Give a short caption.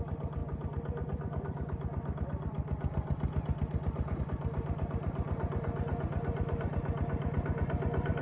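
Two-wheel walking tractor's single-cylinder diesel engine running steadily under load as it pulls a plow through the soil.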